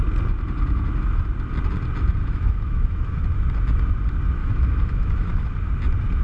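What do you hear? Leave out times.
Harley-Davidson V-twin cruiser at highway speed, heard from the rider's position: heavy wind rush on the microphone over the engine's steady drone.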